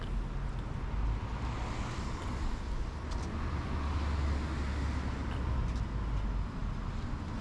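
Road traffic on a wet city street: a car passing, its tyre hiss swelling and then fading over a few seconds above a steady low rumble of traffic.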